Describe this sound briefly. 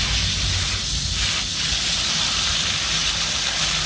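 Pistol-grip garden hose nozzle spraying a jet of water onto foam-covered toys and wet concrete.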